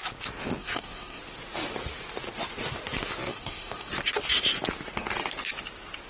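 Jackets on hangers on a clothes rack rustling, with irregular light clicks and knocks, loudest a little past the middle.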